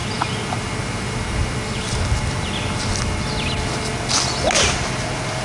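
A golf club swishing through a swing and striking a ball off the tee with one sharp click, about three-quarters of the way in.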